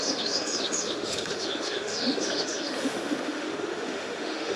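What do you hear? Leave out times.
Creek water running over rocks, with a songbird singing two runs of quick, high chirping notes.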